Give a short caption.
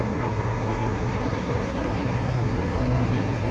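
Outdoor street-market background noise.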